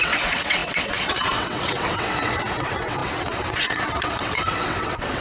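Dry-roasted whole spices (coriander seeds, peppercorns, cumin, fennel, garlic and dried chillies) rattling into a steel mixer-grinder jar as a wooden spatula scrapes them off a steel pan. A little past three and a half seconds in, a spoon clinks sharply against the steel jar a few times while scooping out the ground powder.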